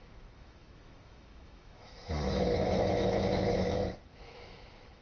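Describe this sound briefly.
A man snoring loudly.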